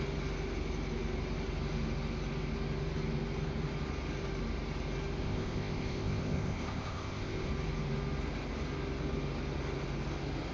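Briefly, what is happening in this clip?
UTB Universal U650 tractor's four-cylinder diesel engine running steadily, heard from inside the cab.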